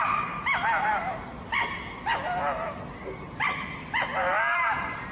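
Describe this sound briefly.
Fox calling: a long irregular series of short, high, barking yelps, some with a wavering, screechy pitch.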